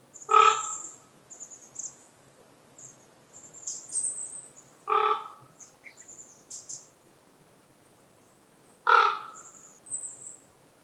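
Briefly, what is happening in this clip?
Forest birdsong.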